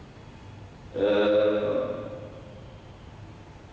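A man's voice through a microphone: one held, steady-pitched phrase about a second in, lasting about a second, with quiet pauses on either side.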